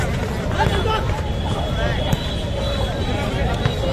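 Crowd of football spectators talking and calling out in a steady babble, with two short sharp knocks, about a second and two seconds in, from the football being kicked.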